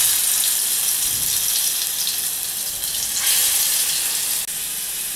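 Coriander-garlic paste sizzling as it is spooned into hot oil in a pan: a steady hiss that starts as the paste goes in, grows louder about three and a half seconds in, and eases a little about a second later.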